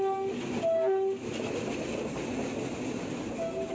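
Locomotive horn sounding short two-note blasts, a higher note dropping to a lower one, twice in quick succession near the start and once more near the end. Underneath runs the steady rumble and wheel clatter of a train passing close by.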